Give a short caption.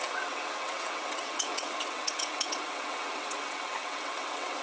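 A metal spoon scraping thick chocolate mixture out of a bowl into a mini chocolate fountain's metal basin.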